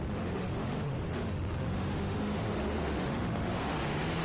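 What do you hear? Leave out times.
Loud onboard sound of a motocross dirt bike's engine being ridden hard, its pitch rising and falling with the throttle and gear changes, with wind buffeting the microphone.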